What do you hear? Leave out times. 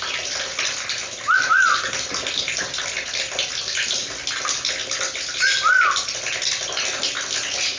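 Black-capped lory whistling short, rapidly repeated phrases over a steady hiss.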